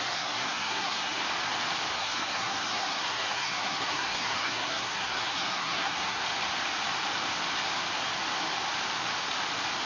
Kleine Dijk, Diksmuide, Belgium - Flanders Rain & Drone
Recorded with a Marantz PMD661 and a stereo pair of DPA 4060s
9 May 2017